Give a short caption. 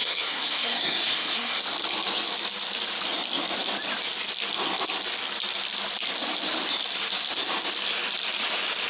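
Steady trickle of a shallow woodland stream, full of fine dripping ticks.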